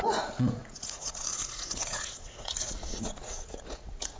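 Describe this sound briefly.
People chewing and biting into crisp fried food, deep-fried pork and potato chops, with frequent irregular crunches.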